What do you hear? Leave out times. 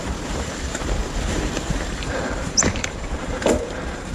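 Mountain bike rolling along a leaf-covered dirt trail, with a steady low rumble of tyres and riding noise.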